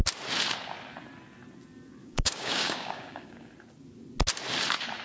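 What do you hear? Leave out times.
AK-pattern rifle firing.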